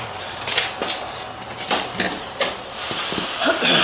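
A few scattered light clicks and knocks as hands handle a tilted walk-behind lawnmower, with a louder short noise just before the end.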